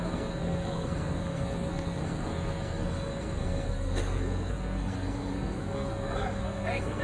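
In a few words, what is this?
car engine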